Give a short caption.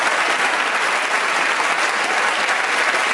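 Studio audience applauding steadily, a dense unbroken sound of many hands clapping.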